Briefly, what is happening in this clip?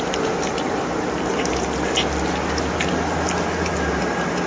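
Cat eating wet food from a plastic tub: scattered small wet chewing and lapping clicks.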